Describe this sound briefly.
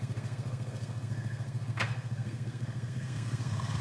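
Motorbike engine idling just after being started, a steady low pulsing note.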